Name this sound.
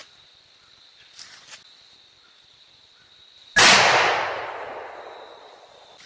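rifle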